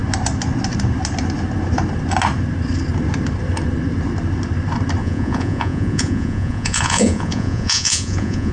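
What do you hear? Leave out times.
Small irregular metallic clicks from a wrench working the threaded valve adjustment cap out of a Kawasaki KLX140 cylinder head.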